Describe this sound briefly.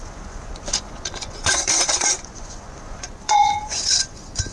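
Irregular metallic clinks and clanks of light metal tubes and a folding saw being handled, a few ringing briefly.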